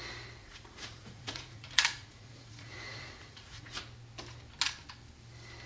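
Replica 1903 drill rifle being spun hand to hand: soft whooshes as it swings through the air, broken by sharp clicks and taps as the hands catch and re-grip it, the loudest about one and a half and four and a half seconds in. A steady low hum runs beneath.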